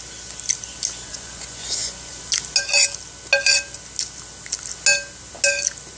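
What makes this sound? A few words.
spoon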